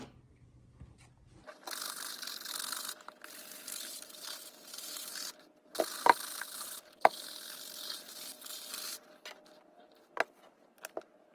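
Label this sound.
shoe brush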